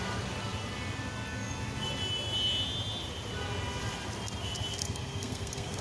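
Steady rumble of street traffic, with a brief high tone about two and a half seconds in.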